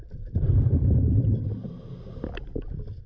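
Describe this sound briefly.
Scuba diver breathing underwater through a regulator.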